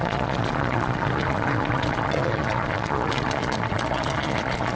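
Thick spicy chicken and potato stew (dakbokkeumtang) boiling hard in an open pot, bubbling steadily with many small pops, and one louder click about two seconds in.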